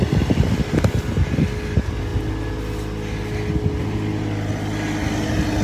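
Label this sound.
tractor engine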